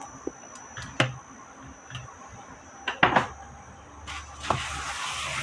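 Light knocks and clicks of items being handled inside a refrigerator, the loudest a double knock about three seconds in. Near the end a steady scrubbing hiss starts as a sponge wipes the inside walls.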